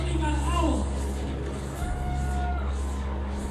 erstaunlich diletantischet konzertbeginn der deutsch amerikanischen freundschaft (daf) auf der c/o pop 2008
soundmap nrw:
social ambiences, topographic field recordings